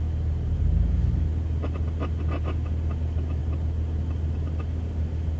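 Off-road truck engine idling steadily with a low hum, swelling slightly about a second in.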